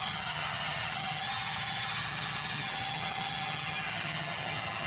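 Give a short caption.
Cordless drill driving a hole saw into a drywall ceiling, the motor running steadily under load with its whine wavering slightly in pitch.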